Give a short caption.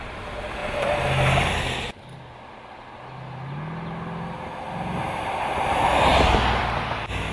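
Jeep Grand Cherokee engine accelerating hard through the gears, its pitch climbing and dropping back at each shift, across several edited shots.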